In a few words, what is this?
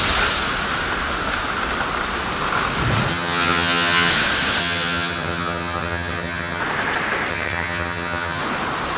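soundtrack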